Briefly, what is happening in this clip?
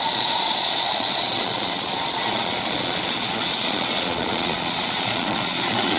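Aircraft turbine engines.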